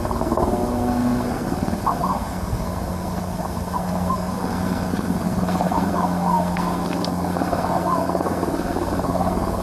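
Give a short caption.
Distant light helicopter running as a steady low hum while it flies low over the grassland.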